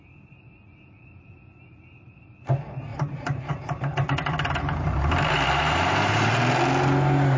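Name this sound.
tractor engine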